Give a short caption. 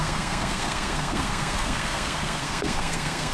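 Steady hiss of running water, like a small stream flowing, with a faint knock or two.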